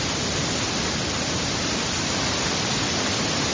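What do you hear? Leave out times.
Iguazu Falls.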